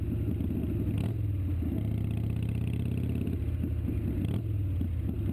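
Harley-Davidson V-twin motorcycle engine running steadily while the bike rides along the road.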